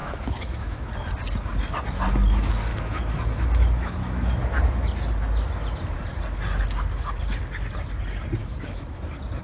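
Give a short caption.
Dogs playing rough together, two Shiba Inus and a larger curly-coated dog: scuffling and panting, with a few short high whines.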